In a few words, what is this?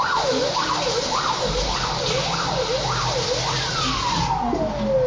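siren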